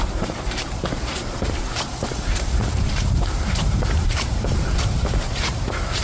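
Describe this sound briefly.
Footsteps of a hiker walking a trail.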